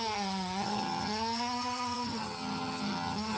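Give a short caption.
Petrol chainsaw cutting through a thick hardwood log.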